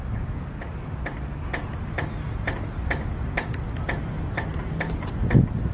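Steady, regular ticking of about two sharp clicks a second, over a low rumble, with one louder low thump near the end.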